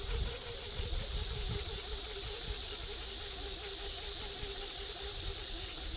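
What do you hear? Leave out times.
Baitcasting reel being cranked to wind the line back in: a steady whirr from the reel's gears.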